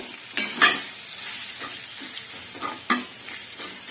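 A spatula scraping and turning stuffed baby brinjals in a metal kadhai, a handful of irregular scrapes with the loudest about a second in, over the steady sizzle of the brinjals frying in oil. The brinjals are being turned once one side has fried.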